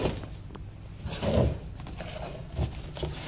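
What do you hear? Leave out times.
Painted wooden cabinet-door rails and stiles being pushed together by hand and set down on a wooden floor during a dry fit: scraping and rubbing of wood on wood.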